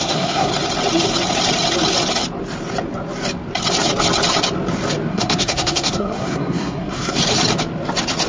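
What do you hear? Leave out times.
A wire whisk beating flour into wet batter in a metal bowl.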